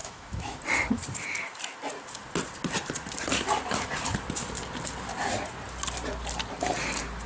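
German shepherd's claws clicking and tapping irregularly on brick paving as it walks and trots about.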